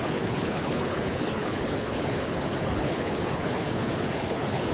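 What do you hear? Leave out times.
Swollen river after heavy rain, its fast current making a steady rush of water.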